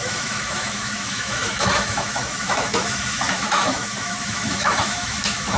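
Household cleaning: about half a dozen irregular knocks and scrapes of something against hard surfaces over a steady low hum. The first strokes come about one and a half seconds in, and the loudest is about three and a half seconds in.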